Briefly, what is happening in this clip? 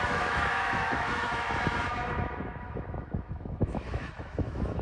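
Two-stroke snowmobile engines revving hard.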